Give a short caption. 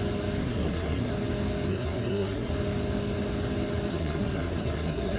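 A steady low mechanical hum with a few held tones, unchanging throughout.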